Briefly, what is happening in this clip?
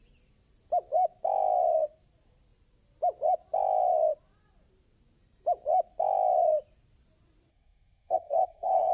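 Spotted dove cooing.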